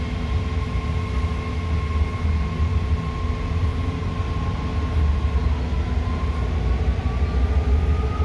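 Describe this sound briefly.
Inside a moving BART 'Fleet of the Future' rapid-transit car.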